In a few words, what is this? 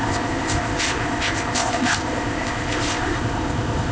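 knife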